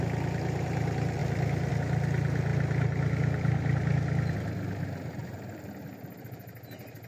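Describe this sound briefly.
IMT tractor's diesel engine running steadily as the tractor drives up towing a trailer.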